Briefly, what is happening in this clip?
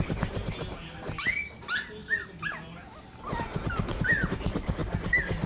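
A small dog whimpering and whining in many short, high cries, some in quick runs, answering a crying dog in a video playing on a phone.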